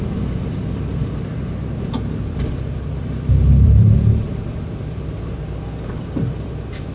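In-car sound of a 1997 Toyota Paseo race car's four-cylinder engine running at low speed, a steady low rumble. About halfway through, a louder low surge lasts about a second.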